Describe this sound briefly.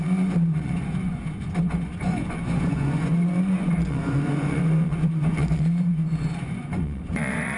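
Rally car engine heard from inside the cabin at racing speed, its pitch rising and falling again and again as the driver works through the gears and corners.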